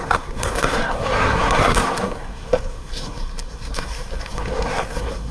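Gloved hands prying a durian's spiky husk apart and pulling at the flesh: plastic gloves crinkling and the husk rustling and creaking, with scattered sharp clicks and crackles. The rustling is busiest in the first two seconds.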